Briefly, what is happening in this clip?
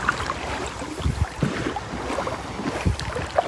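Calm shallow seawater sloshing and lapping at close range, with wind on the microphone.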